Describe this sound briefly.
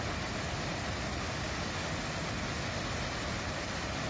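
Waterfall pouring over an old concrete dam wall: a steady rush of falling water.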